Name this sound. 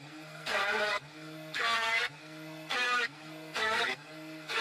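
table saw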